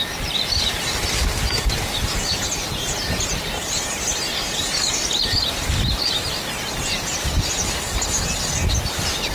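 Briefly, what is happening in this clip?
Outdoor ambience: many faint, short, high bird chirps over irregular low rumbles.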